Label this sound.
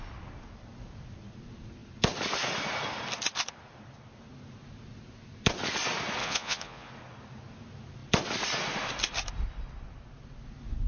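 rifle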